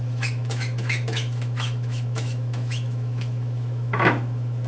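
Light clicks and scrapes of a yellow plastic squeegee working clear packaging tape down onto an aluminium screen-printing frame, with one louder scrape a little past four seconds in. A steady low hum runs underneath.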